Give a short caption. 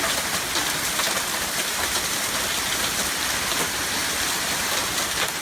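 Heavy hailstorm: golf-ball-size hailstones hitting pavement, lawn and parked cars in a dense, continuous clatter of countless impacts, growing slowly louder.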